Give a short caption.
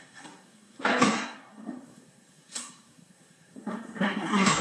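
Metal clanking of a barbell and weight plates.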